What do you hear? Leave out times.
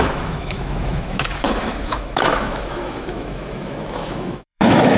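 Skateboard wheels rolling on concrete, broken by sharp clacks of the board popping and landing.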